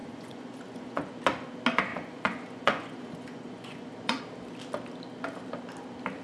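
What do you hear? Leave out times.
Wooden spoon stirring chunks of chicken in a cream sauce in a stainless steel skillet, with irregular light knocks of the spoon against the pan over a steady low hum.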